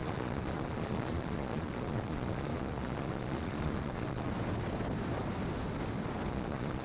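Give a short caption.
Steady, loud wind rushing over the microphone of a motorcycle riding at highway speed, blended with engine and road drone.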